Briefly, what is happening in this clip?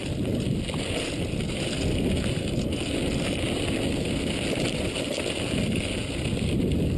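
Mountain bike running fast down a dry dirt trail: a continuous rumble of tyre noise and wind on the microphone.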